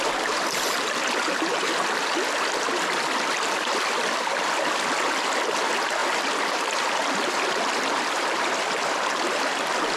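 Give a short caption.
Shallow river riffle running fast over a stony bed: a steady rush of water.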